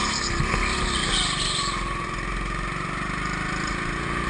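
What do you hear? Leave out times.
Go-kart heard from its own seat, its motor droning steadily while the pitch rises and falls with the throttle through the corners.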